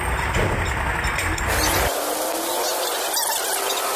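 Hand-lever potato fry cutter being worked, its metal mechanism squeaking, over a low street rumble that cuts off abruptly about two seconds in.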